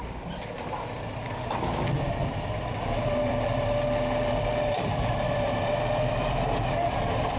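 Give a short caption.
Garbage truck running on the street, its engine a steady low drone.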